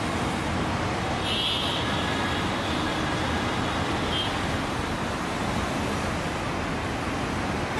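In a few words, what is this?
road traffic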